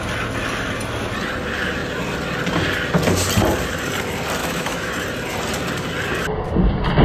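Treadmill belt running under a LEGO Technic Volvo articulated hauler, with loose Technic beams clattering as they spill off its overloaded dump body; a few sharper knocks come about three seconds in and near the end.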